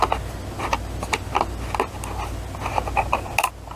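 Plastic screw cap of a plastic vegetable-oil bottle being twisted open: a run of irregular sharp clicks as the tamper-evident seal ring breaks, the loudest near the end as the cap comes free.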